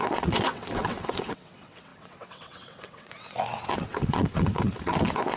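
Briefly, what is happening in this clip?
A dog panting hard and running over grass, in three loud bursts with quieter stretches between.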